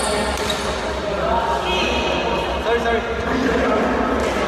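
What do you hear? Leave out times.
Badminton rally: rackets repeatedly striking a shuttlecock in sharp, irregular hits, with voices in the background of a large hall.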